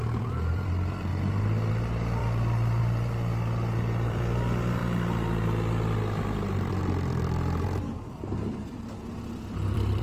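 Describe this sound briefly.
A tractor's diesel engine works hard at high revs, hauling a heavily loaded trolley up a slope.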